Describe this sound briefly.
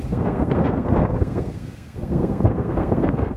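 Wind buffeting the camera microphone, a low rumbling noise that swells and eases in gusts.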